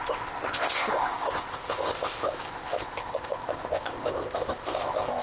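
Several chickens clucking in quick, short, repeated calls. There is a sharp click about a second in.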